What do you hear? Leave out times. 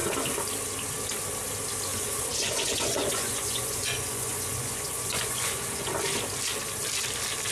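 Kitchen tap running water into a stainless-steel sink while a pan and dishes are washed, with frequent short clinks and knocks of the cookware.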